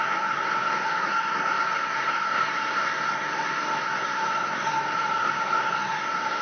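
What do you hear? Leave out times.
Compressed air hissing from a gravity-feed paint spray gun as it sprays paint, with a steady whistle over the hiss for most of the first part.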